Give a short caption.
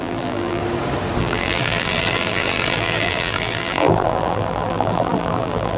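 Water swirling and rushing down through a hyperbolic Schauberger funnel as a steady rushing noise that slowly grows louder.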